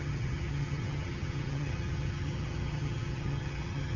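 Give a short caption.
Helicopter in flight heard from inside the cabin: a loud, steady low drone of rotor and turbine engine that does not let up.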